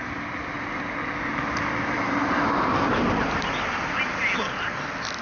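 Outdoor background noise with a vehicle passing: a broad rush that swells to a peak about two and a half seconds in and fades away.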